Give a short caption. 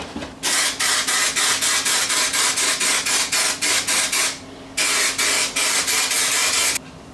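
A single thump.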